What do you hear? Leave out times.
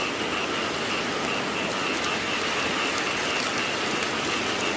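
Steady heavy rain falling.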